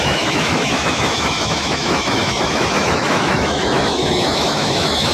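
Fighter jet engines running close by on an aircraft carrier deck: a loud, steady rush of jet noise with a high whine that strengthens near the end, mixed with wind buffeting the microphone.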